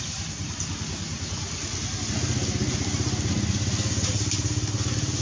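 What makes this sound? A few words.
engine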